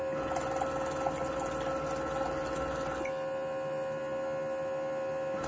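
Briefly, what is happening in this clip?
USAC350-Peri peristaltic dispenser pump running steadily with a constant whine while it pumps water into a jar.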